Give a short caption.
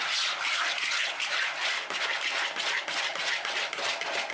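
Wire whisk beating a thick cream cheese filling in a mixing bowl: fast, steady scraping strokes against the bowl to work the lumps out.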